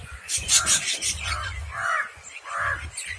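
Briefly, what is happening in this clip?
Flock of budgerigars chirping and chattering.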